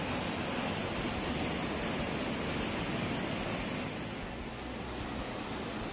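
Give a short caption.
Steady loud rushing of a large dyno-cell cooling fan blowing air at the truck, with the Hilux's 2.8-litre diesel engine running underneath.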